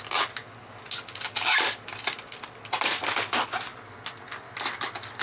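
Clear plastic protective film being peeled off a new iPad, crinkling and crackling in irregular bursts, loudest about one and a half and three seconds in and quickening near the end.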